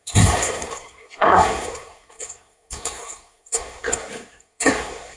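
A metal ladle clinking and knocking against a small saucepan as eggs are lowered into the water: about eight separate knocks of uneven loudness, the two loudest about half a second and a second and three quarters in.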